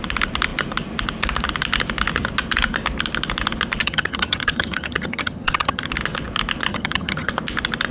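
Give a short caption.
Steady typing on a KBD67 MkII mechanical keyboard with a brass plate, c³ Fierce Girl switches lubed with Krytox 205g0 and filmed, GMK keycaps, Durock stabilizers and case foam.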